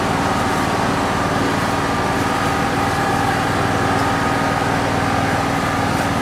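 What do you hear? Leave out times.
Small engine running steadily at constant speed, with a low, even hum.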